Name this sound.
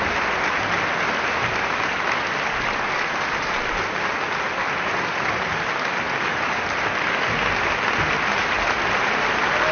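audience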